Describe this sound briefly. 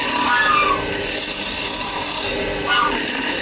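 Wood lathe running with a handmade skew chisel scraping a spinning wooden bead blank in short, repeated passes. The scrape comes and goes over the steady hum of the lathe. Short honking calls, from a goose, break in now and then.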